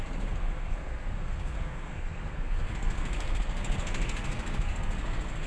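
Steady low rumble aboard a bulk carrier under way in rough sea, with a fast, even mechanical rattle over it.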